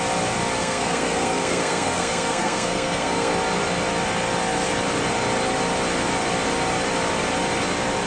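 Steady, loud drone of running chiller plant-room machinery: a constant hum with several steady tones over an even mechanical noise that does not change.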